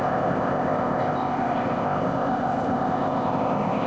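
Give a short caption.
BPM 8000 cc V8 engine of a three-point racing hydroplane running hard at speed.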